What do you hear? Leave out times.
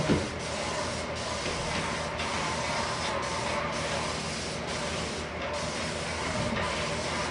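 Airless paint sprayer spraying pre-catalysed lacquer.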